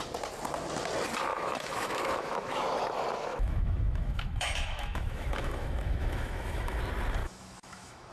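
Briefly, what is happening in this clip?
Skateboard wheels rolling on pavement, broken by sharp clacks and smacks of the board hitting the ground as tricks are landed and bailed.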